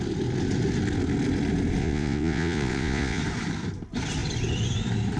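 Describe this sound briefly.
Children's battery-powered ride-on quad driving on concrete: a loud, steady rumble of its hard plastic wheels and drive running across the driveway, broken by sudden cuts between shots. It opens with a short intro sound fading out before the rumble starts.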